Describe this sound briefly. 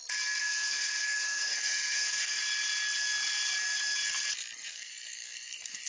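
Adhesive tape pulled off its roll.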